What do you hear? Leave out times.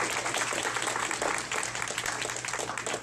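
Audience applause.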